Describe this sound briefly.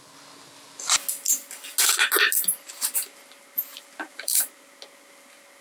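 Socket wrench with a Torx bit clicking and scraping in short irregular bursts as it works a screw loose on a chainsaw's engine housing, with light metal clinks.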